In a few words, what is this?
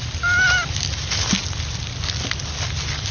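monkey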